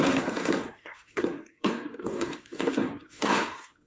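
Hard plastic tray being handled and slid onto a plastic booster seat: a run of clattering and scraping knocks, with a sharper clack about three seconds in as it goes into place.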